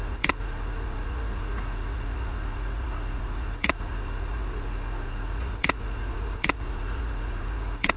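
Five sharp computer mouse clicks, spaced unevenly, over a steady low electrical hum.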